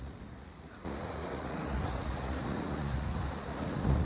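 Steady rush of whitewater from the river, with low rumble on the action-camera microphone; the sound jumps louder about a second in.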